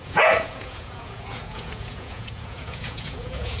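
A dog barks once, sharply, about half a second in, then a faint low steady rumble continues.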